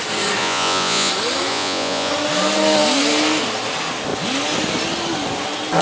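Buses and other road vehicles moving through the bus interchange, with engine notes rising in pitch as they pull away and accelerate, a couple of times, over steady traffic noise.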